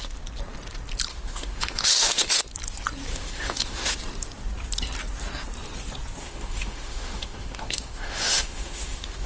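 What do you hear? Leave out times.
A person eating whole raw marinated shrimp with the shell on: crunching through the shells and chewing. Several louder bites stand out among the steady run of small crunches.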